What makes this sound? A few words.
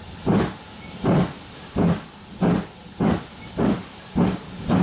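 steam locomotive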